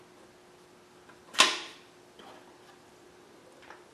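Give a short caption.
New hydraulic lifters being dropped into the oiled lifter bores of a cast-iron small-block Chevy 350 block.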